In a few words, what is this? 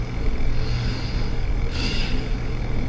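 breathing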